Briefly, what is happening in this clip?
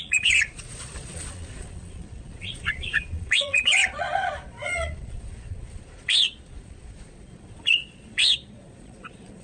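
Red-whiskered bulbul singing in short, bright, sharp bursts with pauses between them, about a dozen in all.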